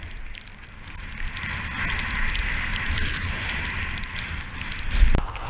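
Skis sliding and scraping over snow with a crackling hiss, and wind rumbling on the microphone, growing louder through the run.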